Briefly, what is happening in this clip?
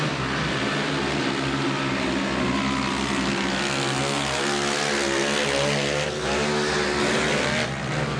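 Several racing quads (ATVs) running hard around a dirt speedway oval, their engines revving up and down together.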